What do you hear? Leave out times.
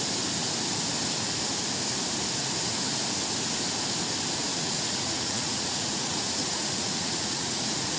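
Waterfall spilling over wide stepped rock ledges into a pool: a steady, unbroken rush of falling water.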